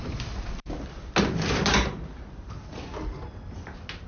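A door opening with a short noisy rattle about one and a half seconds in, followed by quieter scattered clicks of handling.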